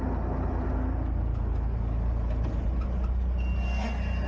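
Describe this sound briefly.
An M939A2 five-ton military truck's turbo-diesel engine pulling under load.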